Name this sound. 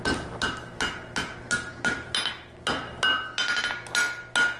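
blacksmith hammer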